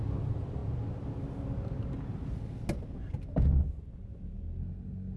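A taxi's rear car door being opened and shut: a sharp click of the latch about two and a half seconds in, then a loud thud as the door slams closed just after, over a steady low rumble of the waiting car.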